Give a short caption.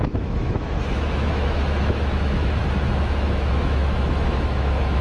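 Wind buffeting a microphone mounted outside on the cab roof of a moving tractor-trailer, over the low rumble of the truck's engine and tyres on the road.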